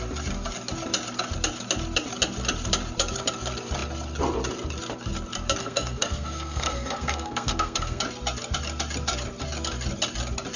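Whisk beating a vinaigrette of vinegar, mustard and olive oil in a stainless steel bowl, its tines clicking and scraping against the metal in a quick, even rhythm. The oil is being emulsified into a thick, creamy dressing.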